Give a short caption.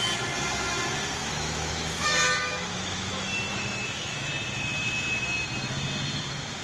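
Road traffic with vehicle horns honking.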